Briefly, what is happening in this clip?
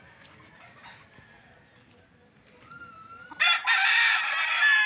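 Several tethered gamecocks crowing in turn, about six loud crows spread across the stretch, some with two birds overlapping.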